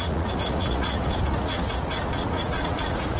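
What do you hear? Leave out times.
Window air conditioner running, its compressor and fan giving a steady low hum with irregular rattling ticks over it, just after a run capacitor replacement. The owner says it sounds sick, though it is blowing cold.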